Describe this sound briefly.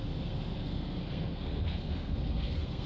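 Toronto streetcar running along the track: a steady rumble of wheels on rail with a low motor hum.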